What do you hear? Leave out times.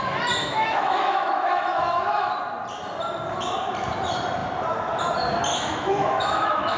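A high school basketball game in a gym: the ball bouncing on the hardwood floor among players' and spectators' voices in the big hall.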